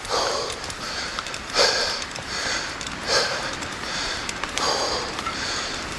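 Mountain biker breathing hard, about one loud breath a second, over a steady low rumble.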